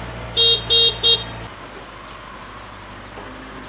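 Three short, loud vehicle-horn toots in quick succession over the steady low hum of a running engine at an excavator loading a dump truck. The engine hum stops abruptly about one and a half seconds in, leaving quieter background noise.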